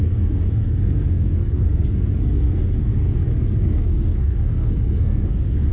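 Steady low rumble inside the cabin of a Boeing 787 Dreamliner, from its GE engines and the airframe as the jet rolls along the runway.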